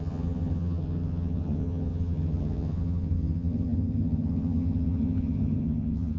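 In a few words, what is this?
engine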